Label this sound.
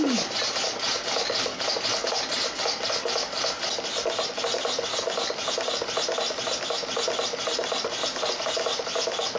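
servo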